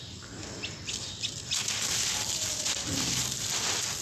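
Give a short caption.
Dry, dusty sand-cement scooped up and crushed between bare hands: a gritty crunching full of small crackles, with grains trickling and pouring down as the clumps break apart.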